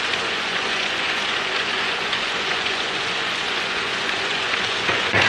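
Minced meat (keema) frying in a non-stick pan with a steady, even sizzle as its last moisture cooks off. A light click comes near the end.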